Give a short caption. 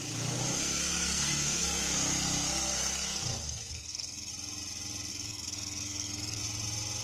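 Motorcycle engine of a homemade go-kart-style cart running.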